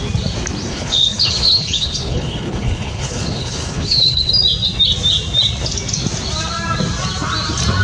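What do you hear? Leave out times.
Male blue-and-white flycatcher singing.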